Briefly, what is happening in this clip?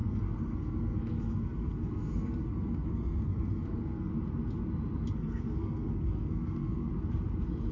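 Steady low rumble inside the cabin of a Boeing 737-800 with its CFM56-7B engines, as the jet rolls along the ground at night.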